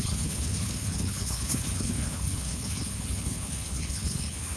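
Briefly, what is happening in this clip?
Domestic cat purring in a steady low rumble as it is stroked on the head.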